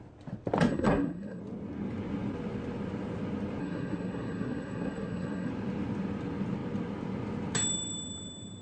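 Air fryer basket slid shut with a couple of clunks about half a second in, then the air fryer's fan running with a steady hum. Near the end its timer bell dings once, ringing away over about a second, and the fan winds down as the cooking cycle ends.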